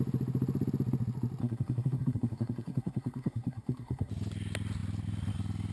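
Dirt bike engine running at idle while the bike lies on its side in the grass. The idle slows and stumbles unevenly, then about three and a half seconds in gives way to a steadier, faster engine sound, with a single knock just after.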